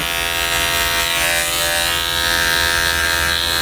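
Andis five-speed electric dog clipper with a #40 blade running at a steady buzz while it trims the hair inside a dog's ear flap.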